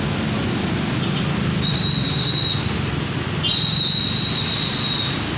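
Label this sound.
train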